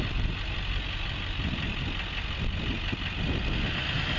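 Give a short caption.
1999 Ford F550 Super Duty's 7.3L V8 turbo diesel running as the truck drives around.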